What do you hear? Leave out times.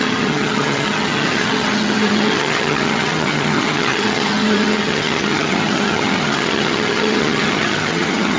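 Early-2000s Hoover Self Propelled WindTunnel Ultra upright vacuum running on carpet.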